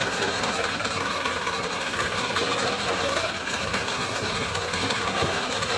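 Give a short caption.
Yamaha 25 hp outboard motor running steadily with its cowling off, its lower unit churning the water in a test barrel.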